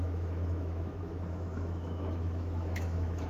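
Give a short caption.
Steady low background hum, with a few faint soft clicks scattered through it.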